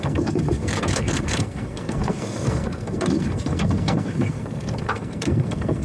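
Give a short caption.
Gusty wind rushing against the car, with raindrops striking the glass and body in irregular sharp taps.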